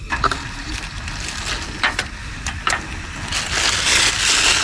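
Wind rumbling on the microphone, with a few sharp clicks. From about three and a half seconds in comes a crinkling rustle of plastic as sachets and a plastic bag are handled.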